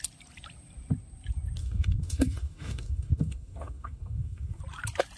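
A small boat on a river while a cast net is handled from it: a low rumble of water and wind, quiet at first and louder from about a second in, with scattered light knocks and clicks.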